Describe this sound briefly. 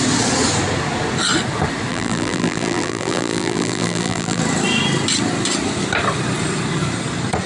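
Large knife chopping through a silver carp into a wooden chopping block.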